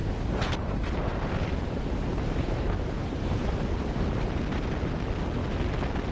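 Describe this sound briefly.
Loud, steady rush of freefall wind buffeting the skydiver's camera microphone.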